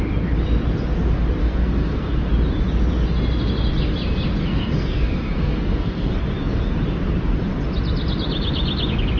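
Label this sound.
songbird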